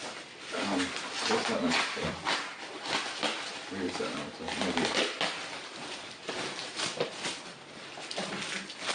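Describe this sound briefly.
Cardboard box and plastic packaging being handled and pulled apart during an unboxing: a run of rustles, crinkles and small knocks, with short bits of quiet talk or laughter.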